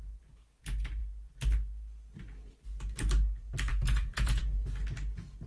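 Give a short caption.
Typing on a computer keyboard in bursts.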